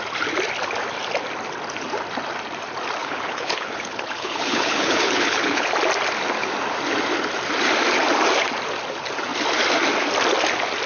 Rivedoux-Plage, France - The sea
Sound of the sea at the quiet Rivedoux beach.
19 May 2018, 17:00